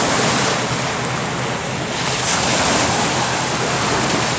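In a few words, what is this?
waves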